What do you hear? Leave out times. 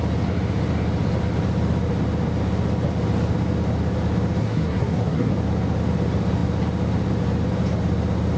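Inside a KiHa 40 series diesel railcar under way: the diesel engine's steady drone under power over constant wheel and rail running noise.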